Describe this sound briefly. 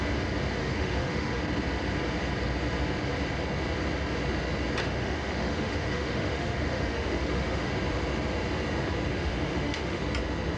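Cinema film projector running in its projection room: a steady mechanical whirr and hum with a few faint clicks.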